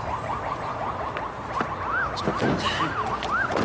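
A siren sounding in quick rising-and-falling sweeps, a few a second, growing louder in the second half.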